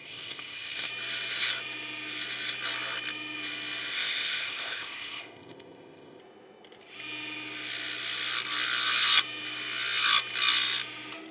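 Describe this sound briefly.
Wood lathe shop sounds played back fast: quick clicks and knocks of a chuck and a wooden bowl blank being handled.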